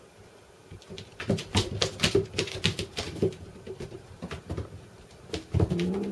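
A kitten's paws and claws skittering and tapping on a vinyl floor as it spins after a laser dot, an irregular flurry of quick clicks over a few seconds. Near the end comes a thump, then a low, drawn-out tone that falls slightly and lasts about two seconds.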